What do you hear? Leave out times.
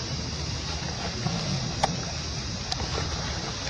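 Steady outdoor ambience: a constant high-pitched hiss over a low rumble.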